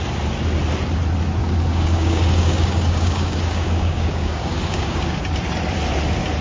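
Steady low rumble of wind on the microphone mixed with engines running, with a faint thin whine coming in about four and a half seconds in.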